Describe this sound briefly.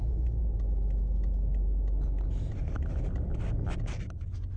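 Steady low rumble inside the cabin of a BMW X5 M driving slowly, its twin-turbo V8 running at low revs under the road noise.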